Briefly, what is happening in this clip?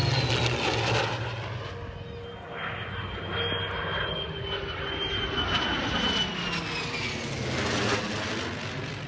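An F-35 Lightning II jet and a P-51 Mustang with its V-12 piston engine flying past together.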